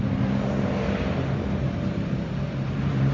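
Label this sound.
car engine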